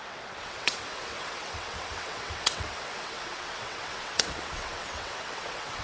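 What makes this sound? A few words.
twigs snapping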